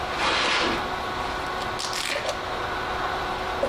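A steady fan-like hum from the powered-on inverter welder, with brief rustling and clicking as gloved hands work at the welder and the electrode shelf, once about half a second in and again about two seconds in.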